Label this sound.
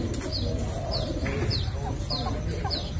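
chirping animal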